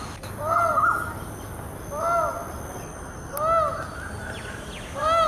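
Peafowl calling: four short calls, each rising and falling in pitch, about one every second and a half.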